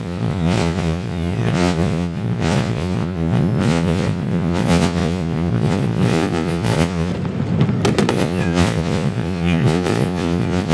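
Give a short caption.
Aerial fireworks display.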